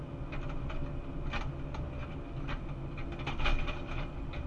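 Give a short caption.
Cat 308 CR excavator heard from inside its cab: the diesel engine running steadily under hydraulic load while the boom and bucket work. Clanks and rattles come several times, as the bucket digs and dumps backfill.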